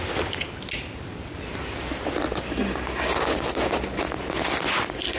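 Crunching, scuffing footsteps on gritty, muddy rubble, a few steps in quick succession starting about two seconds in.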